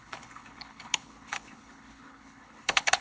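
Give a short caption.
Typing on a Tt eSports Commander mechanical-style gaming keyboard: fast runs of key clicks, broken by short pauses and scattered single key presses.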